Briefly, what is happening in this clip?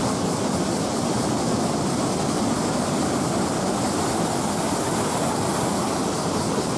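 Typhoon waves breaking against a concrete breakwater and rocks, with surf pouring back off them: a steady, unbroken rush of heavy surf with no separate crashes standing out.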